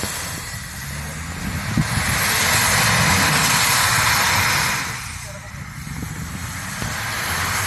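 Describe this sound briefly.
A 4x4 SUV's engine revs while its wheels spin in deep snow.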